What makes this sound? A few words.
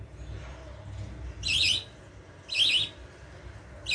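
budgerigar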